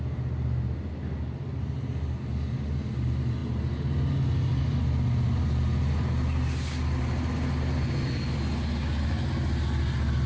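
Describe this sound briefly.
Long Island Rail Road diesel-hauled train running through a station.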